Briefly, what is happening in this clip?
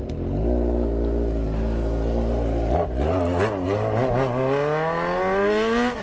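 Motorcycle engine idling steadily with two brief throttle blips.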